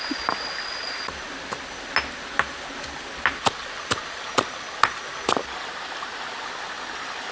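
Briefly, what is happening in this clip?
Stream water running steadily.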